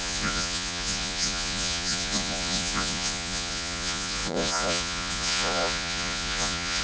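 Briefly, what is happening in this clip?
Noodles and vegetables sizzling in a nonstick skillet while being tossed with a plastic spoon, with occasional clacks of the spoon against the pan.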